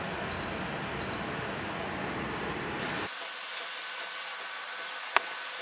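Evaporative air cooler's fan blowing, a steady airy hiss. Two short high beeps come about half a second and a second in as its touch control panel is pressed. About three seconds in the hiss turns thinner and higher, and there is a single sharp click near the end.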